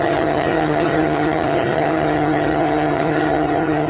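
A woman's loud wailing cry, one long held note sustained without a break.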